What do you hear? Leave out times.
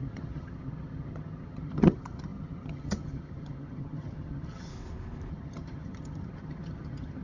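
Trading cards and cardboard card boxes handled on a table: scattered light clicks and taps.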